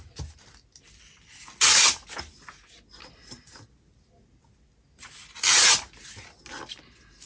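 Printed paper torn against the edge of a metal ruler: two short tears, about one and a half seconds in and about five and a half seconds in, with a smaller one at the start and faint paper rustling between.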